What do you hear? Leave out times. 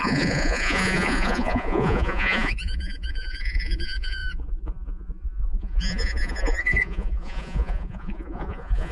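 Dolphins calling underwater: a dense stream of clicks with repeated short, arching whistles.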